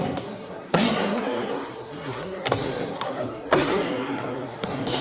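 Skateboards hitting the ground during ollies: sharp board pops and landing slaps, about four in all. Each is followed by a fading rush of wheels rolling away.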